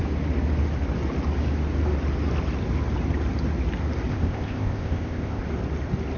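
Steady rushing of a flowing river, with a constant low rumble underneath.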